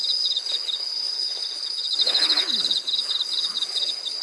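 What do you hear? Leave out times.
Night-time insect chorus of crickets and katydids: a steady high-pitched trill.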